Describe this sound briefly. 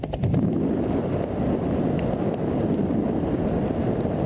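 Wind buffeting the microphone under an open parachute, with the uncollapsed slider fabric flapping rapidly in the airflow.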